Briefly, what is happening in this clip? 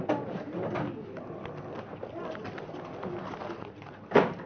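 Shop checkout.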